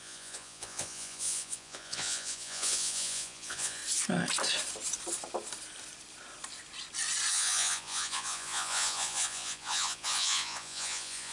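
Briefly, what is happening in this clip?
Card stock being handled and rubbed on a craft mat.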